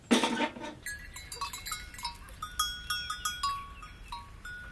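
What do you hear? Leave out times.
Sheep bleating with the clink of a livestock bell.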